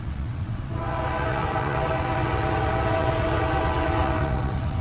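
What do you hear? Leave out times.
A Norfolk Southern GE Dash 9 freight locomotive sounds its multi-note air horn for a grade crossing.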